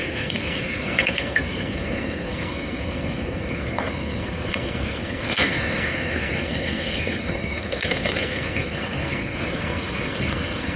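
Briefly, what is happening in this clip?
Insects chirping steadily in the grass.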